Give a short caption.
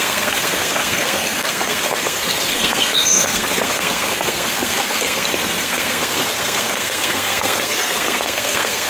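Heavy rain falling steadily: a dense, even hiss of drops with many small sharp drop hits.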